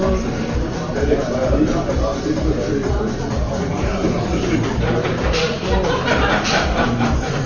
Steele, Essen, Deutschland - steeler treff
steeler treff, humannstr. 8, 45276 essen